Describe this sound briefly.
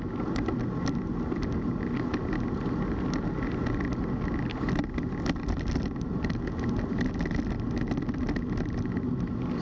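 Steady rumble of road and wind noise from travelling along a road, with a faint even drone and many small clicks and rattles.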